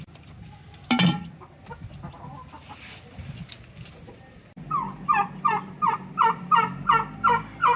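A single sharp knock about a second in. From about four and a half seconds in, a farmyard fowl calls in a rapid run of about ten short, falling notes, roughly three a second.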